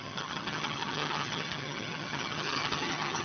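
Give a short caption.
Heavy diesel earthmoving machinery running steadily.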